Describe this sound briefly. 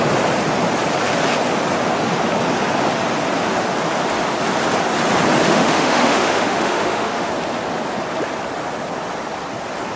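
Sea waves washing onto a rocky shore.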